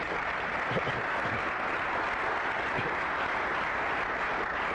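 Audience applauding steadily: many people clapping at once in a large room.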